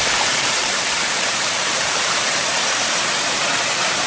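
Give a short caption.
Mountain stream rushing over rocks and small cascades, a steady loud rush of water.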